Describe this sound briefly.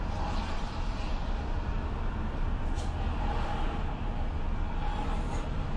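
Intercity coach bus's diesel engine running steadily with a deep drone, mixed with road noise, heard from inside the bus.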